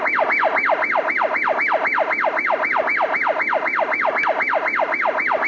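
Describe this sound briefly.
Police car siren in yelp mode.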